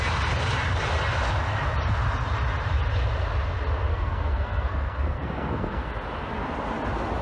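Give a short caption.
Embraer 190's twin CF34 turbofan engines at take-off thrust as the airliner lifts off and climbs away.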